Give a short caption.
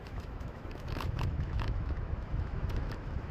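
Urban road traffic with wind rumbling on the microphone.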